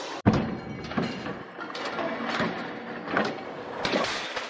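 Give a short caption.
Foot-pedal operated sheet-metal cutting machine working steel sheet.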